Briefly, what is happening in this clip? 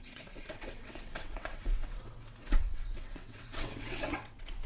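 Cardboard product box being handled and opened, its inner tray sliding out with soft scraping and rustling.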